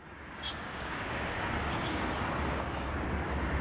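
Road traffic noise: a steady rush of passing vehicles with a low rumble, building over the first second and then holding.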